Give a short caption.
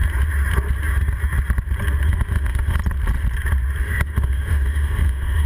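Mountain bike riding fast down a dirt singletrack, heard through a GoPro: a steady deep rumble of wind and trail vibration on the camera, with a constant stream of small knocks and rattles as the bike runs over the bumps.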